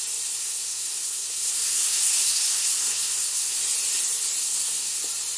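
Chopped vegetables sizzling and hissing in a hot oiled kadai as they are stir-fried with a wooden spatula; the hiss swells for a second or two about one and a half seconds in.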